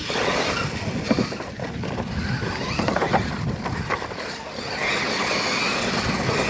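Two Losi LMT electric R/C monster trucks racing side by side on loose dirt, their motors whining and tyres scrabbling, with a few knocks as they hit and land off the ramps. The noise starts abruptly as they launch off the start line.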